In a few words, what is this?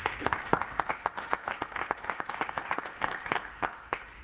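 audience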